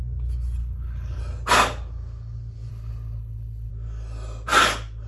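Two short, sharp bursts of hiss, about one and a half and four and a half seconds in, with a third starting right at the end, over a steady low hum.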